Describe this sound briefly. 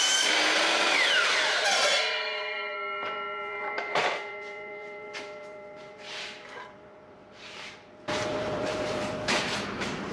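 DeWalt miter saw cutting a 2x6 board in half at an angle. After a few knocks of the board being set in place.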